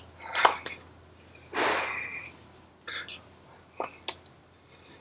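Hands smacking together while signing: two pairs of sharp slaps, about half a second in and about three and a half seconds in. A breathy, whisper-like mouth sound comes around one and a half seconds in.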